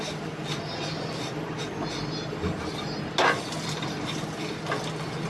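Egg-in-bread toast frying in butter in a nonstick frying pan, a faint sizzle with small crackles, and light taps and scrapes of a silicone spatula. One sharp knock about three seconds in as the slice is turned over in the pan.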